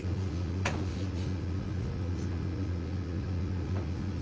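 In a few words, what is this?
wooden pieces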